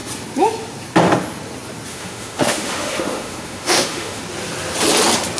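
Handling noises at a front-loading washing machine: a sharp knock about half a second in, just after a brief squeak, then several short swishing rustles as clothes are handled.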